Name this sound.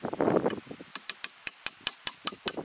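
hammer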